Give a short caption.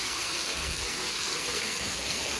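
Steady rush of flowing water.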